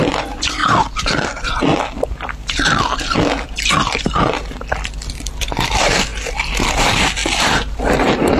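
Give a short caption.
Biting and chewing a block of frozen ice dipped in passion fruit juice.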